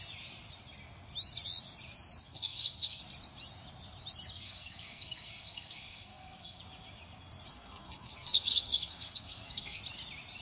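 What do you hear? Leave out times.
Songbird singing.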